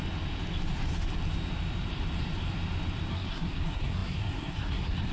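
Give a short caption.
Steady low rumble of a vehicle in motion, heard from inside the cabin, with a faint steady whine above it.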